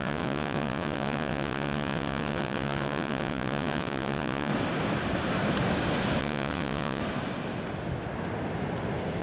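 Ocean surf breaking and washing up a sandy beach, a steady rush of noise that grows a little softer about two-thirds of the way in.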